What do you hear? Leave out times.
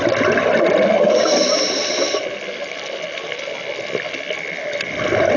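Scuba breathing through a regulator underwater.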